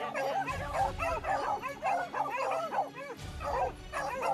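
A pack of beagles yelping and baying at a wild boar, many high calls overlapping without a break.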